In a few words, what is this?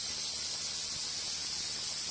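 power ratchet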